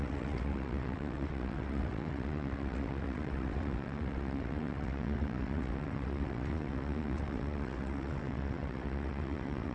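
Steady construction-site background noise: a low rumble with a faint machinery hum, and a few faint light ticks.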